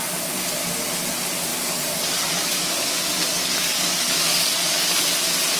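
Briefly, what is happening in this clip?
Fish sizzling as it grills, over a steady low hum, with a few light clicks.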